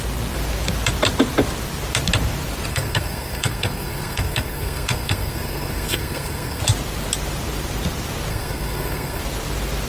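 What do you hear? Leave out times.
Dozens of sharp clicks from the push-buttons of a Mercedes-Benz W202 climate control panel being pressed in irregular runs while stepping through the stored fault codes.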